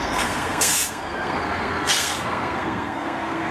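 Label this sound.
diesel locomotive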